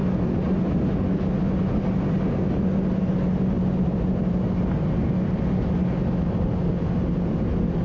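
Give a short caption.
Yamaha R15 motorcycle's single-cylinder engine running at cruising speed over a steady rush of wind and road noise.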